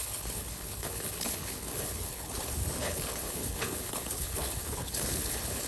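Meat grilling on a wire rack over charcoal, sizzling, with irregular crackles and pops as fat drips onto the hot coals.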